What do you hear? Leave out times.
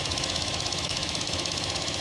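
Small motor-driven pump running steadily with a rapid, even pulse, drawing diesel through a fuel-water separator filter.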